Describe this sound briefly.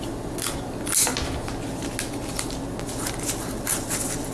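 Florist's scissors snipping a flower stem.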